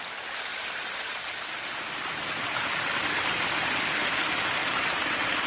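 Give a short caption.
Small spring-fed brook trickling and splashing steadily down a slope.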